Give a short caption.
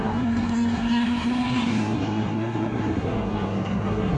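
British GT race cars' engines at racing speed, several engine notes overlapping, their pitch falling and rising as the cars brake and accelerate.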